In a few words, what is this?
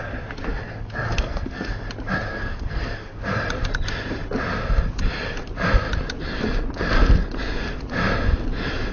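breathing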